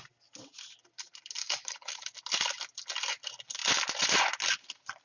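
Wrapper of a 2017-18 Panini Status basketball card pack being torn open and crinkled by hand: a run of crackling rustles and clicks, densest about four seconds in.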